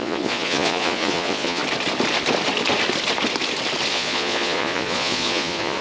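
Fat-tire e-bike tyres rolling over a wet gravel and mud trail: a steady rush of tyre noise and water spray, with many small crackling clicks from grit and twigs under the tread.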